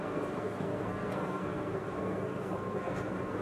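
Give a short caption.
Gornergrat Bahn electric rack-railway train running uphill, heard from inside the car: a steady rumble of wheels and drive, with a constant motor and gear hum.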